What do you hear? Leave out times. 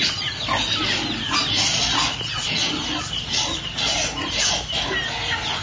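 A flock of ducks and chickens feeding on scattered feed: many quick pecking clicks on the ground mixed with soft clucking calls.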